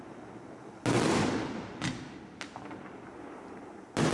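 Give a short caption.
140-shot F3 compound firework cake firing.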